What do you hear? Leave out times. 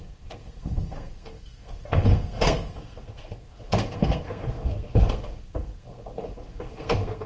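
Broan stainless steel range hood knocking and scraping against the cabinet as it is pushed up into a snug fit. A series of irregular clunks and thumps with rubbing in between.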